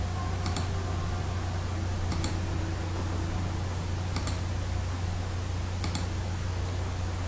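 Computer mouse button clicked four times, about every two seconds, each click a quick double tick of press and release, over a steady low electrical hum and hiss.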